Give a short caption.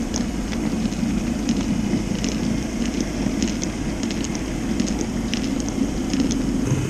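N-scale Minitrix V 160 model diesel locomotive and freight wagons running along the track, with a rapid irregular clicking of wheels on rail and a low motor hum.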